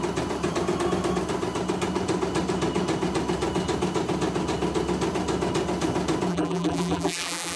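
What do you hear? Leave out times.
CNY E900 computerized embroidery machine stitching with a fast, steady needle rhythm.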